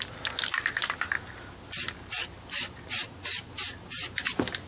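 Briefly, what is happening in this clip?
Aerosol can of textured beige spray paint hissing: one longer spray to begin with.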